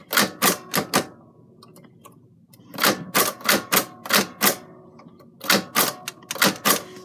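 Typewriter keys striking in three quick runs of about four to six strokes each, with short pauses between.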